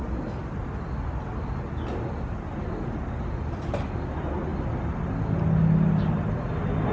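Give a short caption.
Steady low outdoor background rumble.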